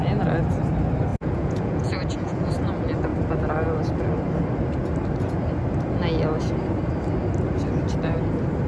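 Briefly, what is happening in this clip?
Steady airliner cabin drone of engine and air noise in flight, with plastic food wrappers crinkling now and then as they are handled.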